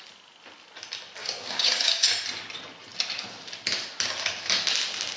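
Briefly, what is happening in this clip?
Steel clamp and chain clinking and rattling as a clamp bitten into the tread of an Omsk OI-25 truck tyre is hauled on.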